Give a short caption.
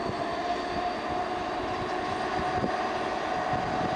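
Class 66 diesel locomotive's two-stroke EMD V12 engine working under load as it pulls a container train slowly away.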